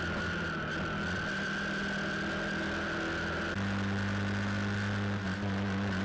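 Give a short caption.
Ducati motorcycle's twin-cylinder engine running loud and close while riding at fairly steady revs.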